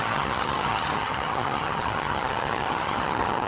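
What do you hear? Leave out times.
Steady road traffic noise from cars passing on a multi-lane road, with three short car-horn toots.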